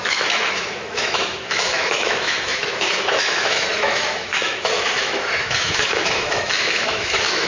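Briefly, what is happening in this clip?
Ice hockey sticks and pucks clacking during a youth practice: many irregular sharp knocks, with children's voices in the background.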